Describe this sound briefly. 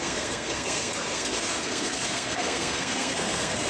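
Freight cars rolling past close by, steel wheels on rail making a steady rumble with clickety-clack over the rail joints and a few sharp clicks.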